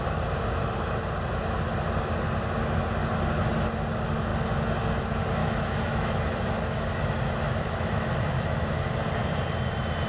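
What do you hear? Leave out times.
Claas Lexion 770 combine harvester running while it harvests: a steady engine drone mixed with the whir of its threshing machinery.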